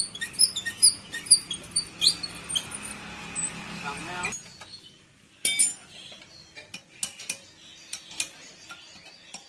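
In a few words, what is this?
birds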